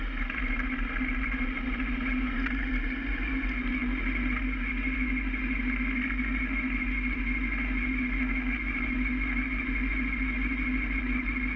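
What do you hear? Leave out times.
Honda Hornet motorcycle engine running under way with wind noise on the microphone.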